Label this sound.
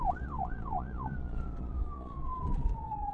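siren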